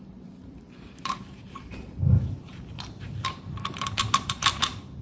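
Light metallic clicks and taps from the loose centrifugal oil filter rotor of a Hawk DLX 250cc engine being handled: a single click, a dull bump about one and a half seconds in, then a quick run of clicks about three seconds in.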